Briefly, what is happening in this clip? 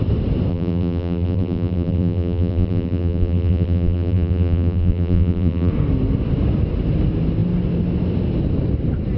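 A car engine pulling hard through an autocross course, largely buried under a heavy, steady wind rumble on the camera microphone; its faint pitch rises and falls several times as the car speeds up and slows between cones.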